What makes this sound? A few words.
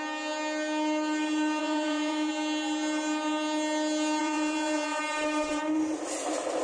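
train horn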